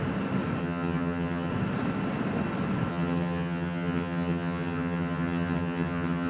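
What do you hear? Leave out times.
Steady cabin drone of a McDonnell Douglas MD-83 taxiing, its rear-mounted Pratt & Whitney JT8D engines at taxi power, with faint steady whine tones over the drone.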